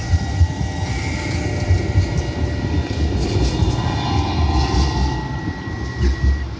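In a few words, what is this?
tram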